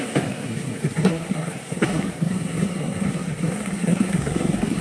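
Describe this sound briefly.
Nissan GT-R's twin-turbo V6 running on a chassis dyno.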